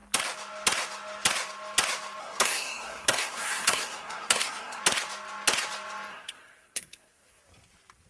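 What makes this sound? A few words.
pistol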